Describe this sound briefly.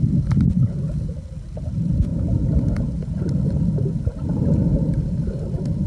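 Water heard from underwater: a steady, muffled low rumble and sloshing as water moves around the submerged microphone.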